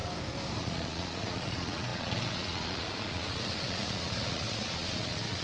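Steady vehicle rumble and hiss with no clear pitch or rhythm, the noise of a coach bus terminal.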